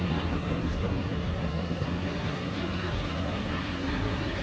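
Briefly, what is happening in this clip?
Diesel engine of a loaded Thaco Forland truck labouring up a steep dirt track, growing louder as it approaches.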